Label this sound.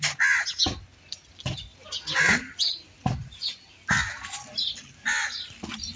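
animal call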